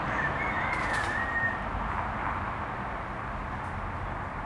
Binckhorst Mapping Project: Los Gallos. 12-02-2011/16:40h - Binckhorst Mapping Project: Los Gallos
Binckhorst Mapping Project: Los gallos
The Hague, The Netherlands, December 2011